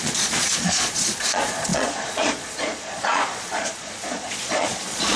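Two dogs, one a basset hound, play-fighting: scuffling and rubbing against fabric mixed with short, irregular dog noises, loudest about one and a half and three and a half seconds in.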